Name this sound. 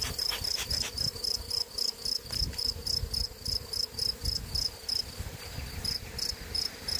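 cricket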